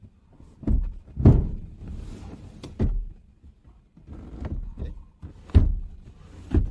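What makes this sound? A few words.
car seat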